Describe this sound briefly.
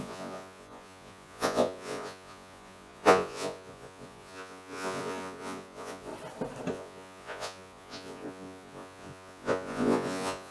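A knife slitting packing tape on a cardboard box: scattered scrapes, taps and tape crackles.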